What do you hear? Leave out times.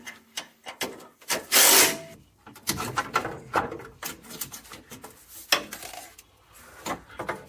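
Irregular metallic clanks, knocks and scrapes of a steel brace bracket being worked into place under a car, with a few short runs of a cordless drill-driver.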